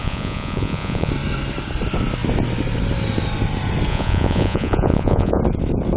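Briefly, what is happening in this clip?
BMW E36 sedan drifting in circles: the engine revs rise and fall while the rear tyres squeal and skid on the asphalt.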